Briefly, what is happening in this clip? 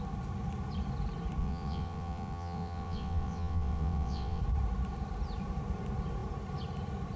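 Female Japanese tit calling.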